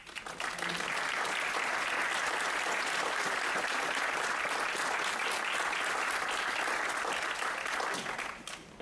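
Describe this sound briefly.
Audience applauding.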